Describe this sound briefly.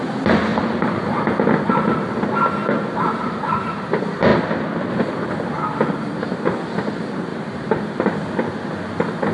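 Fireworks going off.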